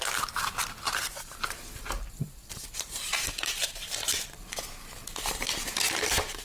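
Paper and thin cardboard being handled as a small box is opened and a folded paper insert is pulled out and unfolded. It makes crinkling, rustling noise in several short bursts with small clicks, and the loudest come near the end as the sheet is opened out.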